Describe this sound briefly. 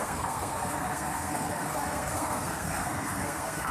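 Waterfall cascades: white water pouring over rock ledges and churning in the pools below, a steady unbroken rush.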